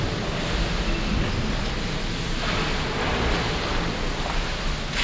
Vilniaus šv. Pranciškaus Asyžiečio parapija, Maironio gatvė, Vilnius, Litauen - Vilnius, church ambience
Inside a small historical church at Vilnius city. The sounds of whispering visitors entering the space through the wooden door and the sounds of cameras taking pictures of the religious objects and paintings.
international city sounds - topographic field recordings and social ambiences
Vilnius, Lithuania